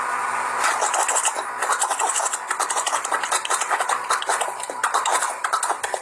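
Vocal beatboxing into a headset microphone: a held buzzing tone for under a second, then a fast run of sharp mouth clicks and hissing hi-hat sounds, several a second.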